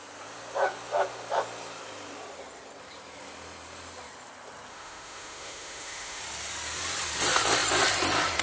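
BMW motorcycle engine running low and steady as the bike approaches, growing louder until it passes close by about seven seconds in, with a loud rush of noise as it goes past.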